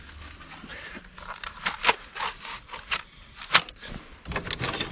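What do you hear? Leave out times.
Sharp, irregular scrapes and clicks of a spade being worked into wet soil and turf while planting hedge plants.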